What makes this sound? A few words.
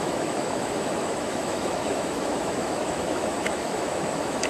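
eating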